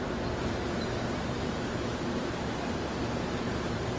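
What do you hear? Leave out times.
Taiwan Railway electric multiple unit train moving slowly through a rail yard: a steady hum and rumble from its motors and equipment.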